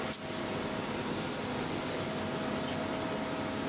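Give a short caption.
Steady machine hiss and hum of a robot-tended CNC milling cell, with thin whining tones from the Yaskawa robot arm's drives that start and stop as the arm moves.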